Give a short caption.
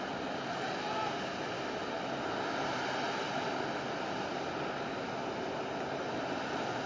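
Steady rumble and hiss of a large container ship passing close, its machinery and ventilation hum mixed with water washing along the hull and wind.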